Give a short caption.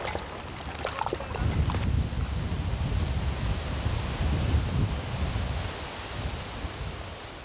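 Wind gusting on the microphone in an uneven low rumble, over choppy lake water lapping, with scattered small clicks.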